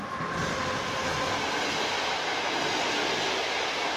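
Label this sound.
train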